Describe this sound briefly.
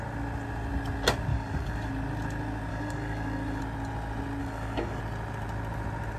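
Yanmar ViO70 mini excavator's diesel engine and hydraulics running under load as the bucket digs wet soil, with a few sharp knocks as the bucket strikes the ground.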